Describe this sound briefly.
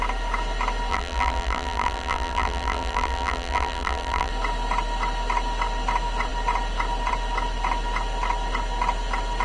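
Kalok KL343 Octagon hard drive running, its heads ticking in a rapid, even rhythm over a steady whine as they step across the disk during a bad-sector surface scan.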